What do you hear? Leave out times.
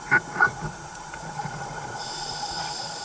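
Scuba diver's regulator breathing, recorded underwater.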